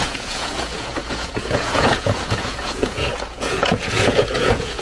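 Bubble wrap and plastic packaging crinkling and rustling in the hands, with cardboard shuffling, as a parts kit is unpacked from its box.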